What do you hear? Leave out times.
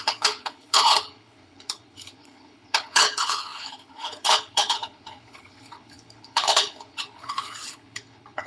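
A steel ladle clinking and scraping against a steel pot as blocks of ice are put into milk and stirred. Irregular sharp knocks and clatters.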